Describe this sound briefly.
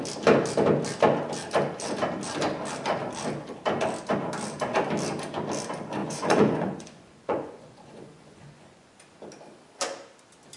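Locking pliers clamping onto rusted metal studs and twisting them out of a plastic grille.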